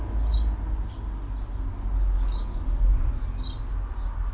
munshausen, tractor, swallows
A tractor passing by and two disturbed swallows flying fast and chirping close above my head.
Munshausen, Traktor, Schwalben
Ein Traktor fährt vorbei und zwei davon aufgeschreckte Schwalben fliegen schnell und zwitschern nahe über meinem Kopf.
Munshausen, tracteur hirondelles
Un tracteur passe et deux hirondelles dérangées s’envolent en piaillant juste au dessus de ma tête.
Project - Klangraum Our - topographic field recordings, sound objects and social ambiences